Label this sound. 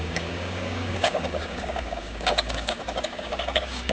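dip pen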